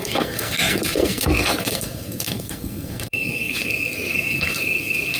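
Scattered clicks and pops, then after a cut about halfway through, a steady high-pitched insect trill, typical of crickets.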